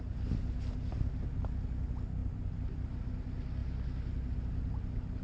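Fishing boat's engine running steadily, a low, even drone with a constant hum.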